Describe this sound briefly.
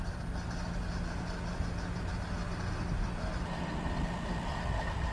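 Fuel pump nozzle filling a pickup's tank.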